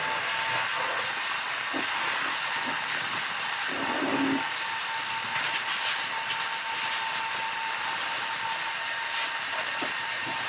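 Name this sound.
blower motor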